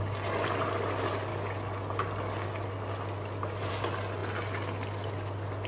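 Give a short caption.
Thick pasanday meat curry bubbling in a pot while a wooden spoon stirs through it, with a few light clicks of the spoon against the pot. A steady low hum runs underneath.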